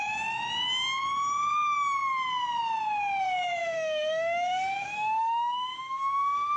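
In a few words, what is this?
fire engine siren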